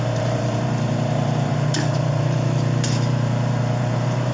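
Industrial sewing machine motor humming steadily, with two sharp clicks about a second apart near the middle.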